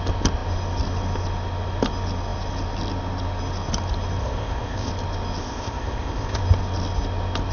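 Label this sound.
computer mouse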